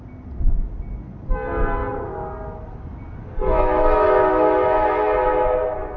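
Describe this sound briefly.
Air horn of an approaching Norfolk Southern freight locomotive sounding a chord.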